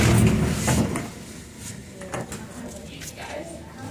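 Otis elevator doors sliding shut: a loud rush of door noise in the first second that fades to a faint background with a few light clicks.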